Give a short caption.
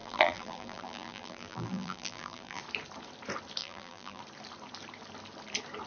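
Thick curry gravy bubbling and popping in a pan on the stove while a slotted spatula stirs it, with scattered clicks of the spatula against the pan.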